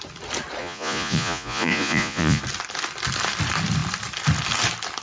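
Clear plastic packaging crinkling as it is handled on a tabletop, in irregular rustles and crackles.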